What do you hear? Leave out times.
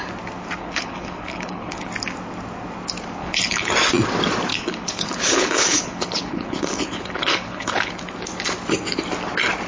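Close-miked eating sounds of a person biting, chewing and smacking their lips on spicy chicken feet in broth, working the meat off the small bones.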